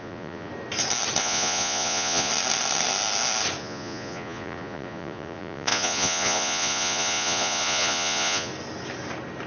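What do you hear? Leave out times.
Pneumatic right-angle die grinder with a sanding disc, run in about six short bursts, its whine rising and wavering as the disc bears on galvanized steel pipe to strip the zinc coating before welding.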